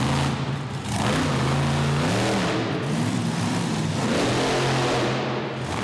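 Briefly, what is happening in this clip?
Monster truck engine revving hard and easing off again and again as the truck is driven through its freestyle run, its pitch climbing and dropping many times.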